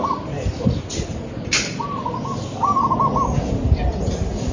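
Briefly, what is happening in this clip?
Zebra dove singing: four short, rapidly stuttering coo phrases.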